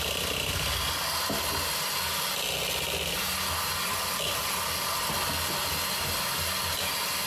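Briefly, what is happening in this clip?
Electric hand mixer running steadily as its beaters whisk sugar and eggs in a plastic bowl.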